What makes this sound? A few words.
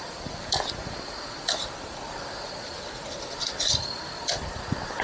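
handling noise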